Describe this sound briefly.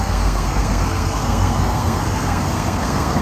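Road traffic on a city street: a steady noise of passing cars.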